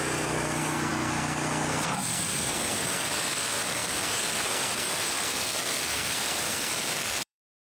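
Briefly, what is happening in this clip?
TimberKing 1220 bandsaw mill's engine starting, rising in pitch and settling into a steady run.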